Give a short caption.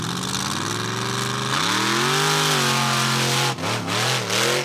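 Mega truck's supercharged big-block V8 running.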